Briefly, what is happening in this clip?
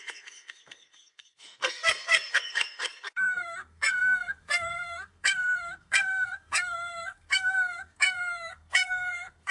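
A string of short sounds.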